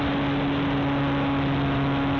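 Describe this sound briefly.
Brushless outrunner motor and propeller of an RC glider, heard close up from an onboard camera: a loud, steady drone with a strong low hum and a dense hiss, unchanging throughout.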